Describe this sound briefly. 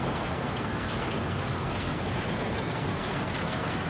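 Freight train cars rolling past close by: a steady, loud noise of steel wheels on rail with irregular clicking.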